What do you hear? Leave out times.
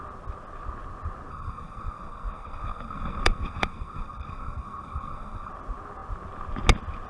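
RadRover e-bike's 750 W hub motor whining steadily under power, over the low rumble of fat tyres on a dirt trail and wind on the microphone. Several sharp knocks come as the bike jolts over bumps.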